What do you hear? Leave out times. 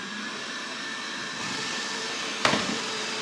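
Robot vacuum starting up.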